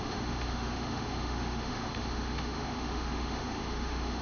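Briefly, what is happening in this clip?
Steady low hum and hiss of background noise on an open microphone, with a few faint clicks scattered through.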